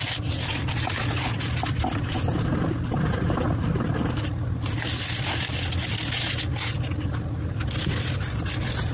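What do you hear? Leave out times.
Paper towel rubbing and polishing small brass screwdriver parts by hand: faint scraping and rubbing.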